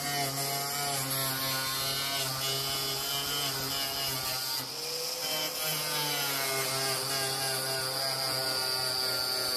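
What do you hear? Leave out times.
Small electric angle grinder running continuously, a steady motor whine whose pitch sags briefly a couple of times as the disc is pressed against the wheel-arch edge.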